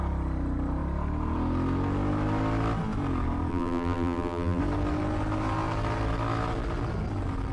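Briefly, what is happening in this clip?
Royal Enfield Classic 350's single-cylinder engine pulling hard from a standstill under full throttle on a 0-100 km/h run, its note climbing in pitch and dipping at the gear changes on the way into third.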